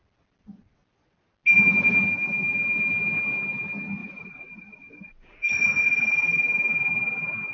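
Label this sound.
tingsha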